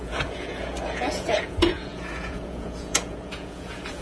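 A few light clicks and knocks of kitchen things being handled at a counter, with one dull thump just under two seconds in as the loudest.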